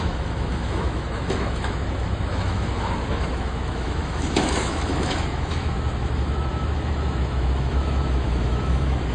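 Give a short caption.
Caterpillar high-reach demolition excavator's diesel engine running as a steady low rumble.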